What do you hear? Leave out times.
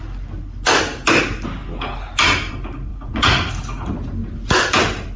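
Click-type torque wrench set to 400 newton metres clicking over as it is pulled hard against a bolt: about eight sharp clicks, some in quick pairs. The socket does not turn, so the bolt is already tight to around 400 Nm.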